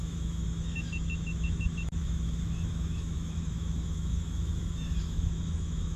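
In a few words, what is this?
boat motor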